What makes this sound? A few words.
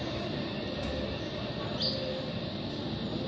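bird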